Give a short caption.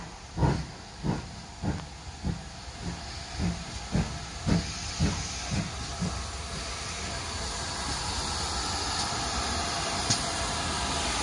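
Steam hissing steadily.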